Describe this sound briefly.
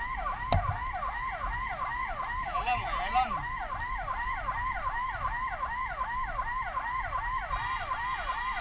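Emergency vehicle siren on a fast yelp.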